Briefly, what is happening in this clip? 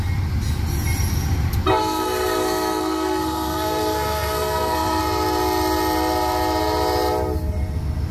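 Norfolk Southern locomotive's air horn sounding the grade-crossing signal: long, long, short.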